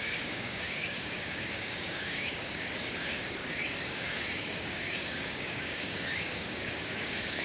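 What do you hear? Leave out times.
Outdoor insect chorus.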